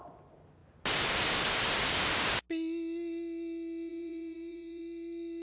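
Loud television static hiss for about a second and a half, cut off abruptly, then a steady test-pattern tone with overtones, held unchanging.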